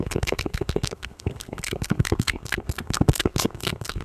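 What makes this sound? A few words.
mouth sounds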